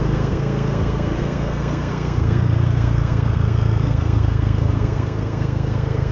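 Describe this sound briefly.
Motorcycle engine running steadily while riding.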